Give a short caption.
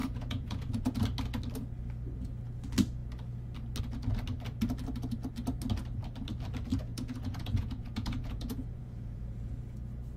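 Typing on a computer keyboard: irregular runs of key clicks with short pauses between words, and a few sharper, louder keystrokes, over a steady low hum.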